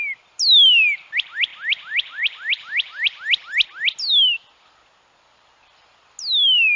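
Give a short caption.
Northern cardinal singing two songs.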